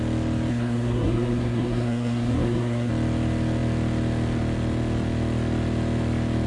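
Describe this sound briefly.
Suzuki outboard motor running steadily as the small boat travels.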